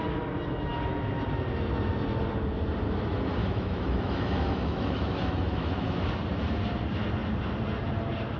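Airbus A350's two Rolls-Royce Trent XWB turbofans at climb power just after takeoff: a loud, steady jet noise passing overhead. Its whining tones slide slowly down in pitch as the airliner moves away.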